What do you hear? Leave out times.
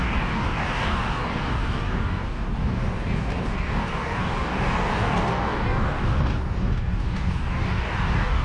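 Steady road noise of a moving vehicle.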